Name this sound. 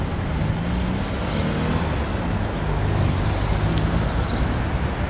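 jet airliner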